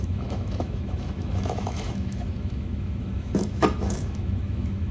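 Necklaces being handled and sorted: small clicks and rattles of jewelry, with two sharper clicks about three and a half and four seconds in, over a low steady hum.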